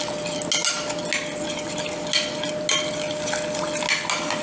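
A utensil clinking against the side of a jug while stirring bicarb into boiling water to dissolve it: about eight light, sharp taps at uneven intervals.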